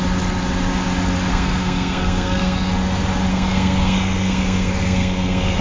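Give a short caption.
Amphibious microlight trike's engine droning steadily from a distance, an even engine note that barely changes.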